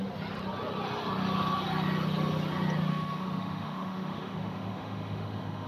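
Steady low engine hum, growing a little louder in the middle and then easing off.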